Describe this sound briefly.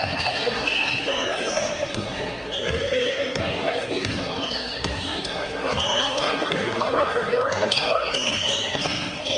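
Basketball game sounds in a gym: a basketball bouncing on the hardwood floor, sneakers squeaking, and players and spectators calling out indistinctly, all echoing in the hall.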